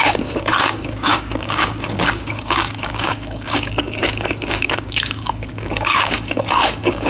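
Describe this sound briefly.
Close-miked biting, crunching and chewing of loaded nacho tortilla chips, crunch after crunch throughout.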